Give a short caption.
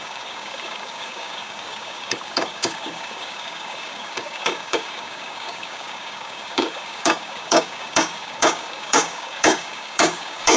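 Claw hammer driving nails into the wooden beams of a swing frame.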